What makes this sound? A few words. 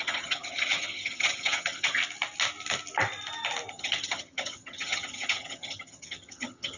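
sizzling oil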